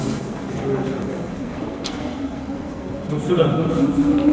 St. Basils Cathedral, Tverskoy District, Moscow, Russia - Men Chorus Surprise
Climbing through the tiny claycaves of this veryvery old orthodox christian cathedral, overly painted, repainted and decorated with colourful horror-film-like stiched, carved, drawn, gold framed oil-and frescopainted frowns, figures, gestures and situations we heard these voices in the dark. An accidental find of a men chorus, happily singing for litte audiences that squeeze all of a sudden in from before unseen corners.